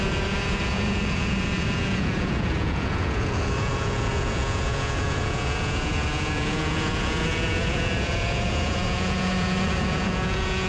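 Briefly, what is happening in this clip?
Racing go-kart engine at full race pace, heard from on board, its revs rising and falling repeatedly as the kart accelerates and slows around the circuit.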